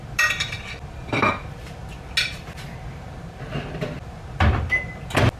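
Dishes and utensils clinking and knocking while food is served onto a plate: about five sharp clinks spread out, the loudest near the end. A steady high tone follows near the end, over a low background hum.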